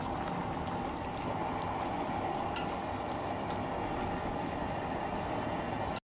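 Chicken and potato curry sizzling and simmering in a wide metal pan as it is stirred with a spatula. The noise is steady, with a couple of faint clicks of the spatula against the pan, and it cuts off abruptly shortly before the end.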